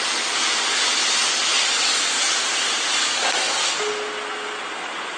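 Steam locomotive C61 20 letting off a loud hiss of steam that cuts off suddenly about three and a half seconds in, leaving a quieter hiss.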